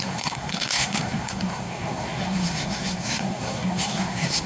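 Foil booster pack wrapper crackling as it is torn open, with a few sharp crinkles in the first second and a half, then softer rustles and clicks of the trading cards being pulled out and handled.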